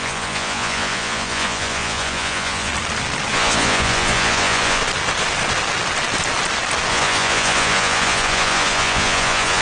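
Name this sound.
rain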